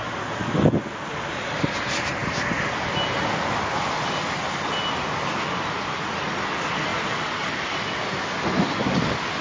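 Steady city traffic noise, with the rush of the street heard from the open upper deck of a moving tour bus. Faint short high beeps sound about once a second through the middle.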